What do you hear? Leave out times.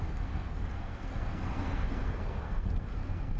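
Steady wind rush and road noise from riding a road bike, picked up by a handlebar-mounted camera's microphone, with a few sharp clicks along the way.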